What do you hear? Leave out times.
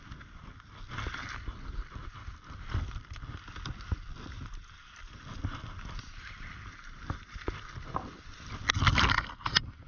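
Snowshoe footsteps crunching uphill through deep snow, with spruce branches brushing against clothing and the camera.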